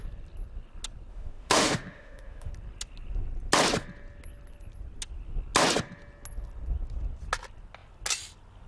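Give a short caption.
AR-15 rifle firing 5.56 NATO rounds one at a time.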